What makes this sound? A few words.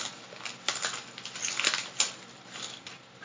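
chip bag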